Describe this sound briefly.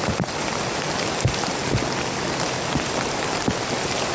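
Steady rain.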